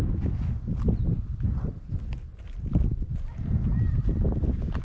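Footsteps on hardened lava rock, an irregular series of short scuffs and clicks, over a heavy low rumble of wind on the microphone.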